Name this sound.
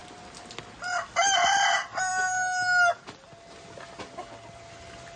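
rooster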